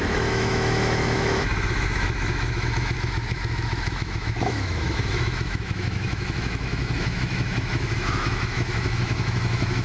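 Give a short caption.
Ducati Streetfighter 848's L-twin engine running under way, its pitch shifting with the throttle.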